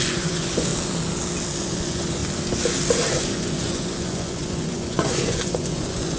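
Steady sizzle of egg whites and peppers frying on a hot griddle preheated to 350 degrees, with a few light scrapes and taps of a spatula as the omelette is lifted onto a plate.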